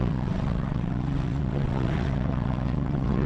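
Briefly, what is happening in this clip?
Honda 2.3 hp four-stroke outboard on a kayak running steadily, with waves splashing around the hull in choppy water.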